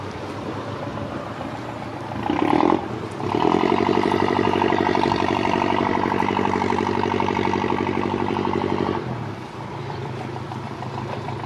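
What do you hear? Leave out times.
A very noisy motor cruiser's engine revved up and down in bursts.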